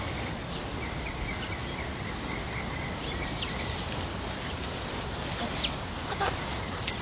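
Outdoor ambience of insects trilling in a high, rapidly pulsing chorus, with a few short bird chirps about three seconds in.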